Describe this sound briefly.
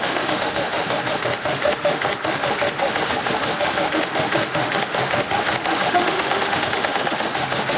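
Richpeace computerised embroidery machine stitching, its needle head running in a fast, even run of strokes.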